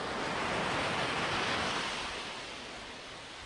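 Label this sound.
ocean waves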